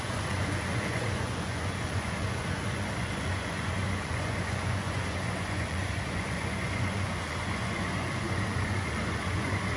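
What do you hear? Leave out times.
Remote-control model truck running, a steady engine-like hum with no changes in pitch, over a constant hiss.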